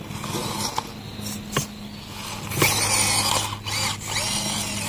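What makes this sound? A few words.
electric motor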